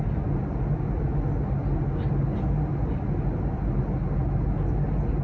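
Steady roar inside an airliner cabin in cruise flight: engine and airflow noise with a constant low hum.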